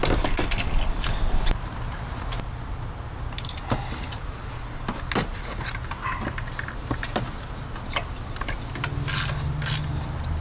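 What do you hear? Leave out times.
Metal hand tools clinking and clicking.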